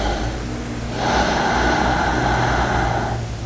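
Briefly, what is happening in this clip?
A man breathing deeply while holding a wide-legged forward fold stretch.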